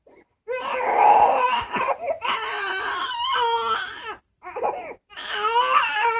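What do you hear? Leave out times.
Baby crying: a long run of short, wavering cries, one after another, with brief breaths between.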